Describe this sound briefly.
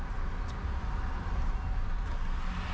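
Steady low rumble of engine and tyre noise inside a moving car's cabin, with a couple of faint ticks.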